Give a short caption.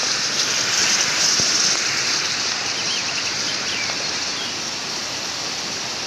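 Outdoor forest ambience.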